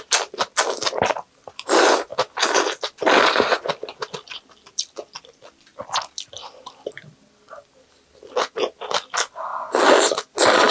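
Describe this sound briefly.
Close-up eating of icy mulhoe (raw-fish soup) with somen noodles.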